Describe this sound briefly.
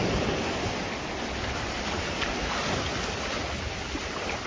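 Small waves washing onto a sandy beach and shallow sea water sloshing, with wind buffeting the microphone.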